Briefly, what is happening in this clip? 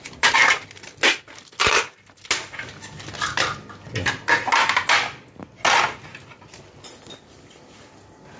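Hands handling paper and plastic.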